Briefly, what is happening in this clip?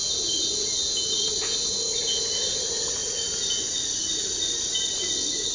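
Steady chorus of Amazon rainforest insects, crickets among them: a high, even buzz with a still higher trill that comes and goes over it.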